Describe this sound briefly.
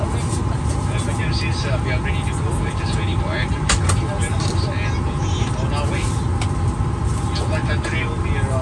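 Cabin of a Boeing 737-8 airliner parked at the gate: a steady low rumble of the aircraft's running air systems, with passengers' voices murmuring and small knocks and clicks in the background.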